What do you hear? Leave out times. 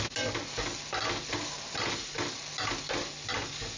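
Onion, garlic and curry leaves sizzling steadily in a non-stick frying pan.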